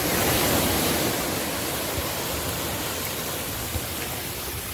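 Small sea waves breaking and washing up a sandy beach, a steady rushing that swells over the first second or so and then eases, with some wind rumble on the microphone.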